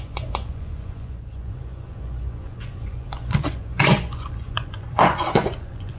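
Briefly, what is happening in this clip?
Hands handling slime and small plastic containers close to the microphone.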